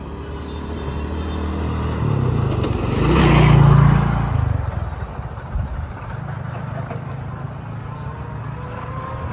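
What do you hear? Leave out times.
An engine passing by.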